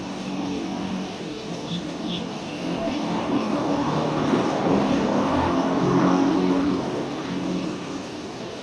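A motor vehicle passing, its rushing noise swelling over a few seconds and fading away, over a steady low hum. A few faint high chirps about two seconds in.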